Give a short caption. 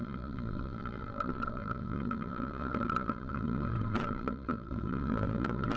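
Textron Havoc X side-by-side's engine running at crawling pace over rocks, its revs rising and falling.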